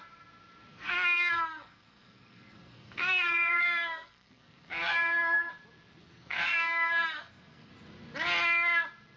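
A domestic cat meowing over and over: about six long meows, evenly spaced every second and a half or so, each holding a steady pitch and dropping slightly at the end.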